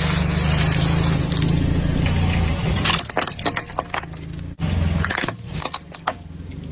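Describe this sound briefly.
Car engine idling low as the tyre rolls slowly over objects.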